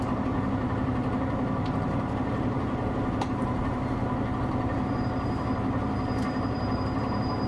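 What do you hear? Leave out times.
Diesel railcar on the Kitakami Line running, with a steady engine hum and rail noise.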